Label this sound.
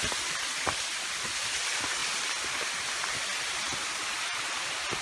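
waterfall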